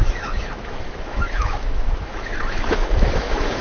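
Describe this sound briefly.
Wind buffeting the microphone over waves washing against jetty rocks.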